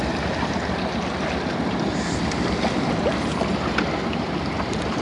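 Small boat's outboard motor running steadily at trolling speed, with wind buffeting the microphone and water washing past the hull.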